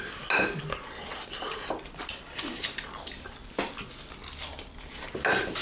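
Close-up eating sounds of people eating mutton curry and rice with their hands: chewing and mouth noises, with a few short sharp clicks and smacks against ceramic plates. The loudest comes near the end.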